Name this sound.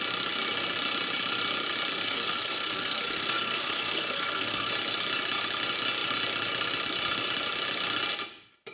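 impact wrench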